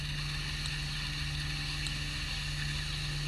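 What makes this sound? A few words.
sheep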